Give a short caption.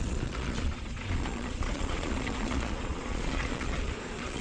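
Full-suspension mountain bike running fast down a dirt downhill trail, heard from a chin-mounted camera: steady rumble of wind and tyres with knocks and clatter from the bike over bumps.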